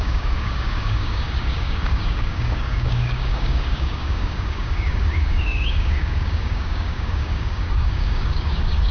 project: klang raum garten/ sound in public spaces - in & outdoor nearfield recordings
stadtgarten, vorderer hauptweg, 22 April 2008